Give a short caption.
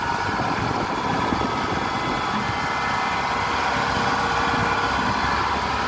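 Kubota DC-68G combine harvester's diesel engine running steadily as the tracked machine drives up onto a truck bed.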